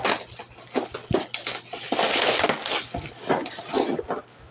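Bubble wrap and plastic packaging crinkling and crackling as a parcel is torn open by hand, with the densest rustling about halfway through.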